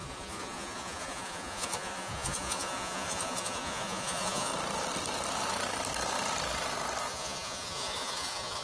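N-gauge model trains (TOMIX 185 series and 251 series) running on model track: a faint rolling rattle that swells as a train passes close, then drops off about seven seconds in. A quick run of sharp clicks comes about two to four seconds in, with two more a little later.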